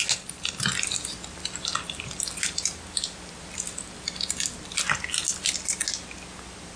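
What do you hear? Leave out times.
Clear slime with red eyeshadow and beads worked by hand.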